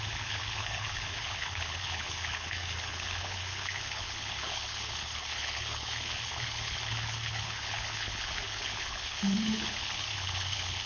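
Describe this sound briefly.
Swimming-pool fountain jets spraying water that splashes steadily onto the pool surface, an even hiss of falling water.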